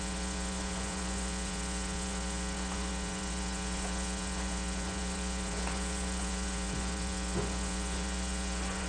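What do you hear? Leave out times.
Steady electrical mains hum with a stack of overtones at an unchanging level. A few faint knocks come in the later part.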